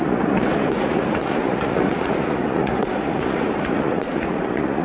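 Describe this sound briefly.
Aerial fireworks show: shells bursting in quick succession.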